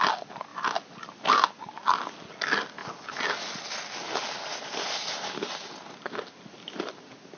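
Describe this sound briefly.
Close-miked mouth sounds of a person chewing crispy breaded schnitzel and fries.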